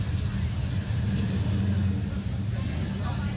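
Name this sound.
car engine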